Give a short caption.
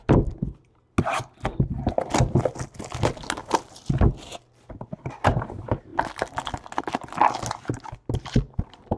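Panini Elite Draft football card box and foil packs being opened and handled by hand.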